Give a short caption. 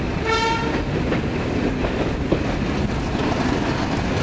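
Class 31 locomotive's English Electric 12SVT diesel engine opening up to full power in a tunnel.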